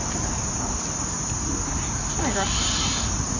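A steady high-pitched hiss with no rhythm, with faint voices about two seconds in.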